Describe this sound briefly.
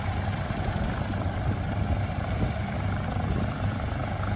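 Helicopter hovering low overhead, its rotor beating steadily over a constant engine hum.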